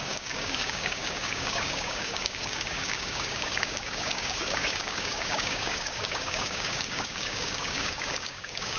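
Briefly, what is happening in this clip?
Floodwater running and trickling: a steady wash of moving water with many small splashes.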